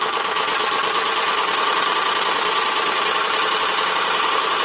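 Turbospoke V2.0 bicycle exhaust with its quietest '125' card fitted: the spokes of the spinning rear wheel rattle over the plastic card in a fast, steady stream of ticks that make an engine-like buzz.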